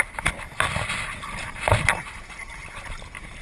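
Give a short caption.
Irregular knocks and scrapes of the camera and hands bumping against a rock up close, over the faint sound of running river water.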